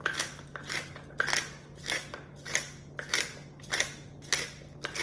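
Twist-top pepper mill grinding whole black peppercorns: a dozen or so short grating strokes at an even pace, a little under two a second.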